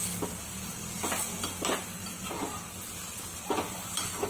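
A metal spoon stirring prawn masala in a metal pot, knocking and scraping against the pot in irregular clicks, over a steady low hum.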